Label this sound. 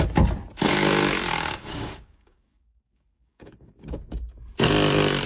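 impact driver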